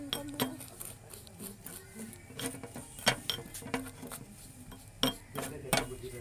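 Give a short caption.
Plastic toothbrush stirring and scraping hair-bleach paste in a cut-glass bowl, with irregular clicks and taps of the brush against the glass.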